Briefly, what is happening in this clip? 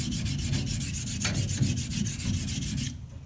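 Thiers Issard steel straight razor, wrapped in protective tape, scraped in rapid back-and-forth strokes across a 400-grit Atoma diamond plate. The grinding takes down a high spot on the spine to correct the blade's geometry.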